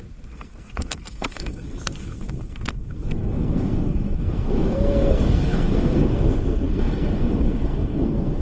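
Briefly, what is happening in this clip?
Wind rushing over the camera microphone on a tandem paraglider in flight just after launch.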